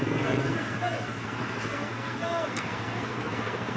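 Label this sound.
crowd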